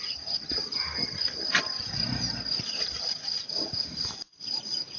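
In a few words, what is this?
lion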